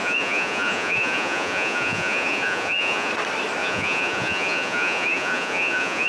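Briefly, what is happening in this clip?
Outdoor ambience: continuous rapid chirping at two steady pitches over an even hiss.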